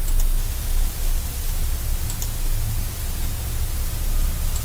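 A few faint computer-mouse clicks, roughly two seconds apart, over a low steady hum.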